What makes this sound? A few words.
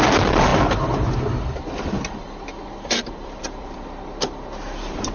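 vehicle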